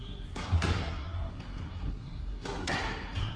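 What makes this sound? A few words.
squash ball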